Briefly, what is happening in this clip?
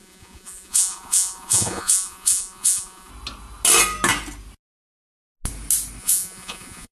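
Metal spoon clinking and scraping in a stainless steel pot of whole carrots.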